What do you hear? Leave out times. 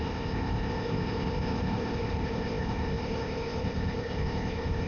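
AirDog II-4G DF-165 fuel lift pump, a brushed DC electric pump, running steadily with an even hum, about 64 decibels at close range, over a low rumble.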